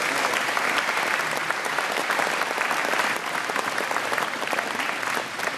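Audience applauding: dense, steady clapping from many hands that tapers off at the end.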